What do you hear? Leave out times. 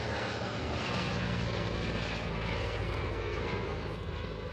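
1929 Travel Air D4000 biplane's piston engine and propeller droning as it flies past.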